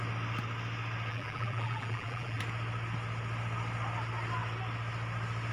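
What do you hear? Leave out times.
Outdoor volleyball rally: voices of players and spectators over a steady low mechanical hum, with a few sharp knocks of the ball being struck.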